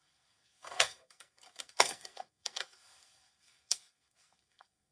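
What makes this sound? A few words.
marker pen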